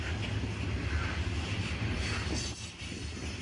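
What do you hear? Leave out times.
Loaded coal hopper cars of a freight train rolling past: a steady, heavy rumble of steel wheels on the rails.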